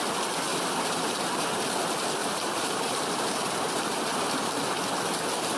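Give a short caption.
Small stream cascading down a steep rocky slope in white water, giving a steady, loud rush and splash.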